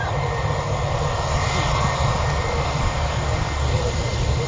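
Airliner engines running, a steady broad rush of noise over a deep rumble that holds level throughout.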